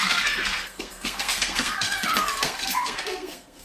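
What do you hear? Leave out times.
German Shorthaired Pointers scrambling and jumping on a tile floor, claws clicking and skittering in quick runs.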